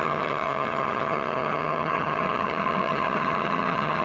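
HO scale model train running steadily along the track: a constant whirring hum with a thin steady whine over it.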